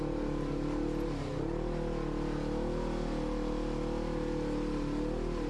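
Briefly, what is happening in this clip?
Off-road vehicle's engine running steadily and loudly, its pitch briefly dipping and recovering a few times as the throttle changes.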